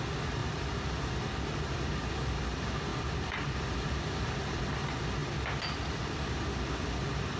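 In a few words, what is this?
wok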